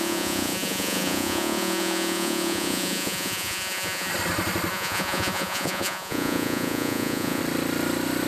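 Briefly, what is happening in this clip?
Turbocharged Predator 212 single-cylinder engine running under load on a water brake dyno, its revs rising and falling several times as the throttle is worked to see how it takes boost.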